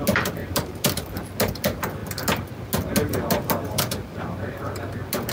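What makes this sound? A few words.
phone screen tapping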